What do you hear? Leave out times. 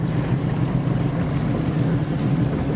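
A bass boat's outboard motor running steadily under way, with wind buffeting the microphone.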